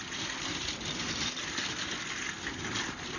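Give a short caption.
Wire shopping cart rolling over rough pavement, its basket and the loose metal car parts in it rattling.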